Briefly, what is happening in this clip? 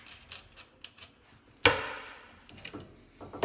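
Adjustable wrench and metal gas fitting being handled, giving scattered sharp metal clinks and knocks.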